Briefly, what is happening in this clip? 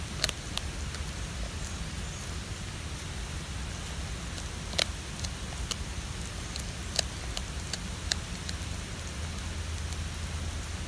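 Calico cat chewing a whole river fish: irregular sharp crunches, some single, some in quick clusters, as its teeth work through the fish, over a faint low rumble.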